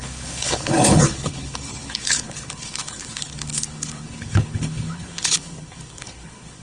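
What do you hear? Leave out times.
Pomegranate being broken apart by hand and trimmed with a small knife: a run of sharp clicks, snaps and crackles as the rind tears and the knife works against it and the plate.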